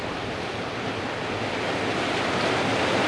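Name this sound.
ocean surf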